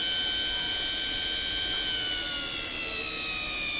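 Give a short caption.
510 W electric motor running with a steady high whine.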